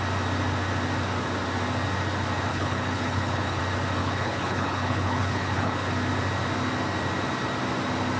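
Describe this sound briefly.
Cadillac V8 idling steadily, a constant low engine drone with no revs or changes.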